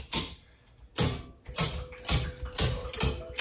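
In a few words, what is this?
circuit breaker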